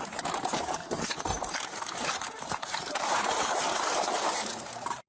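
Loud rustling and knocking from a chest-worn police body camera as the officer opens his car door and climbs out onto the road, with many sharp clicks and a heavier thump; the sound cuts off abruptly near the end.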